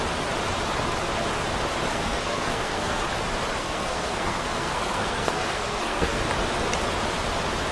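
Steady, even outdoor hiss with no distinct events beyond a few faint ticks, the kind made by drizzle, surf or wind on an open sea pier.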